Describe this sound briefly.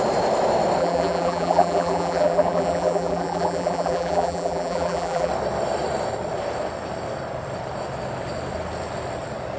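Gas burner firing a small Micro-Mini melting furnace, a steady loud rushing hiss of the burner flame.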